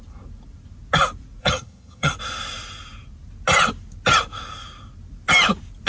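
A man coughing hard after smoking a blunt: seven harsh coughs, mostly in pairs, with a wheezing breath drawn between the first ones. The coughing comes from smoke-irritated lungs.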